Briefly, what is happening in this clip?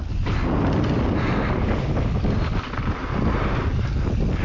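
Wind buffeting the microphone of a camera carried by a mountain biker on a fast downhill descent. Mixed in is the noise of tyres on a wet dirt trail, with scattered sharp knocks and rattles from the bike over bumps.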